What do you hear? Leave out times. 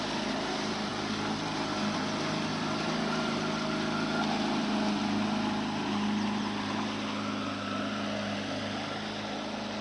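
A small river cruiser's outboard motor running steadily under way.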